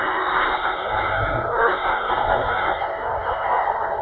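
Steady rushing noise of a wide-body jet airliner's engines as it comes in over the runway and touches down near the end, with low gusty rumbling of wind on the microphone.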